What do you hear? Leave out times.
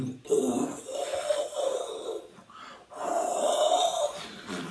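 A man imitating the howling wind of a snowstorm with his mouth: three long breathy whooshing gusts, the first turning into a wavering hooting voice.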